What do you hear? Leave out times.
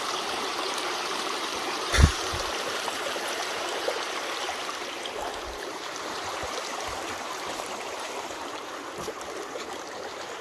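Shallow rocky forest creek running steadily over stones.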